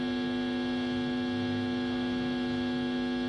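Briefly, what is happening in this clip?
Electric guitar left against its amplifier, droning in one steady held tone with many overtones.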